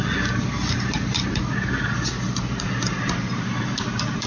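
Metal fork tapping on the roasted pork shoulder's crackling skin, a quick, uneven series of sharp clicks: the skin has roasted nice and hard.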